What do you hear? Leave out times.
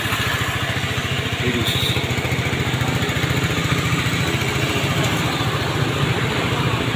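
Yamaha Fino scooter's single-cylinder four-stroke engine running steadily at idle, with an even, rapid pulse.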